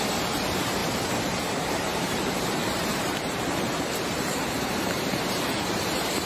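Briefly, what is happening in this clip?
Muddy floodwater rushing in a torrent down a street: a steady, loud rush of churning water.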